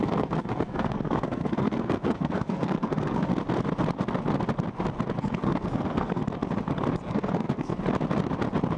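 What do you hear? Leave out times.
Strong wind buffeting the microphone: a steady, rough rush with constant small gusts.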